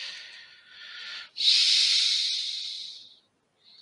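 Breathing close into a headset microphone: two long, hissing breaths, the second louder and about two seconds long, with the start of another near the end.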